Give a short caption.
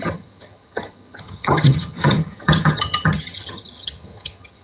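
Metal fork and knife clinking and scraping irregularly against a ceramic bowl, mixed with a basset hound eating from the bowl.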